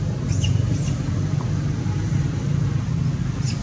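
A baby monkey gives a few brief high squeaks, about half a second in, about a second in and again near the end, over a steady low hum.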